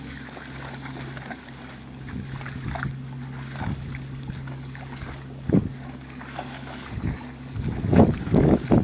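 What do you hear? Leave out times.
Morgan foals splashing and pawing in shallow pond water and mud, with a steady low hum underneath. The splashing comes in short irregular bursts.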